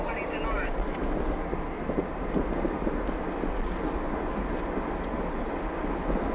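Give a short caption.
Steady running and road noise of a car on the move. Faint, indistinct voices or chatter come and go a few times.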